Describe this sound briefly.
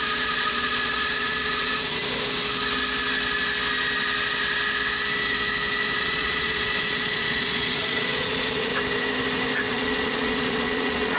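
Bandsaw running steadily while resawing a thick block of old oak beam. The blade's cutting whine shifts in pitch and strength as the wood is fed through.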